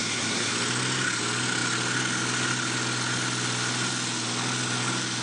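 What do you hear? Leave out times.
Deutz 130 06 farm tractor's diesel engine pulling a weight-transfer sled under heavy load, a steady deep drone that grows louder as the pull goes on.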